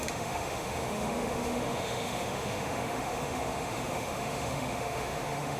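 Steady outdoor background rumble with a faint constant hum, and a couple of faint, short, high chirps in the first half.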